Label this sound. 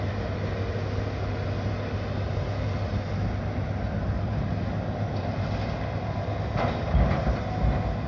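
excavator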